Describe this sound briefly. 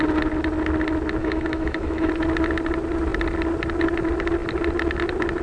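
A bicycle descending at speed through a road tunnel: a steady rush of wind and rolling noise with a low rumble and many small ticks.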